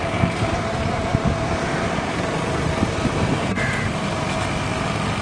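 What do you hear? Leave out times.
Small trucks, an auto-rickshaw and motorcycles driving through shallow floodwater on a road: engines running over a steady wash of noise as their wheels throw up spray.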